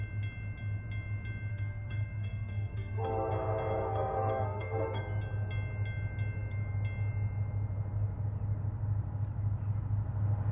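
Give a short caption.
Approaching diesel freight locomotive, CSX 2036, sounding its horn in long blasts.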